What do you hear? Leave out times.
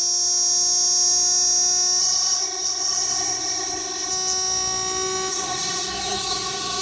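Cicada calling: one loud, steady whine with its pitch creeping slightly upward.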